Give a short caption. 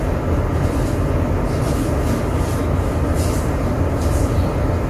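Steady low rumble of a ship's machinery.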